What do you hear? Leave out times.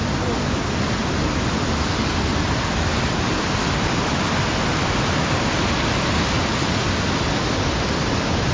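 Mountain river and waterfall in heavy flow: a loud, steady, even rush of water.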